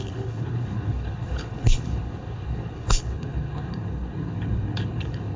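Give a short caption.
Nylon cable ties being fastened around bundled wires: a short ratcheting rasp as a tie is pulled tight.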